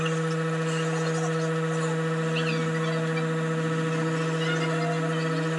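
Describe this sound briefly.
Steady low electrical hum.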